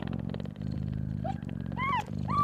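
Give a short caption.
A nursing mother cat purring steadily.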